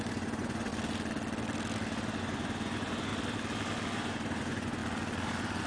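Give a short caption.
ATV engines running throughout: a four-wheeler revving as it pulls away and climbs a snowy hill, over the steady idle of another ATV close by.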